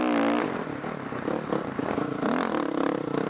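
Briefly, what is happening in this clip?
Dirt bike engine running under way.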